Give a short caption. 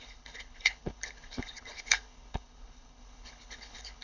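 Sandpaper rubbed by hand on the tarnished metal spring battery contacts of a toy's plastic battery compartment, in quick scratchy strokes, cleaning off the black tarnish so the contacts conduct again.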